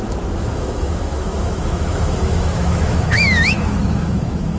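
Steady, loud outdoor background noise with a deep rumble, and a single short bird chirp that dips and then rises in pitch about three and a half seconds in.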